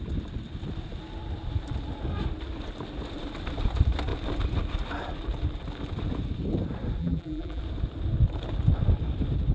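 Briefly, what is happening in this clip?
Wind buffeting an action camera's microphone, mixed with mountain bike tyres rolling over a dusty dirt trail and the bike rattling, as it descends at about 12–15 mph.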